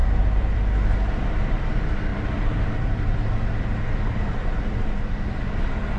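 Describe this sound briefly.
Mercedes-Benz bus driving along an open road, heard from the driver's seat: a steady low engine drone with tyre and road noise.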